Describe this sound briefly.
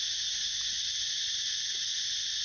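A loud, steady chorus of insects: a continuous high-pitched buzzing drone that does not let up.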